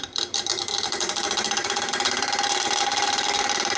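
3D-printed contra-rotating PC fan spinning up at full speed. Its small plastic gear train, which drives the second fan against the first, clatters rapidly under a steady whine, and the noise builds over the first couple of seconds before holding steady.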